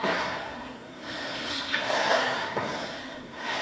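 A woman breathing hard during walking lunges: several long, airy breaths in and out, picked up close on the microphone.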